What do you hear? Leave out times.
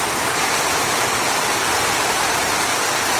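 Rows of fountain jets splashing back into a pool: a steady, even rush of falling water.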